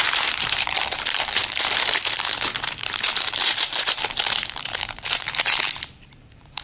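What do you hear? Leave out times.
Thin plastic lollipop wrappers crinkling in the hands as they are handled and opened.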